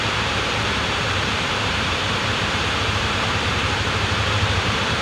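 Steady, even hiss of room tone and microphone noise, with nothing else sounding.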